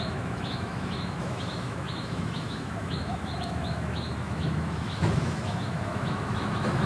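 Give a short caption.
Birds calling outdoors.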